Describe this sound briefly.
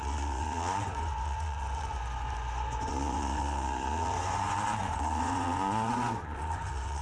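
Yamaha YZ250X two-stroke dirt bike engine running hard while riding, heard from on the bike, its pitch rising and falling over and over as the throttle is worked.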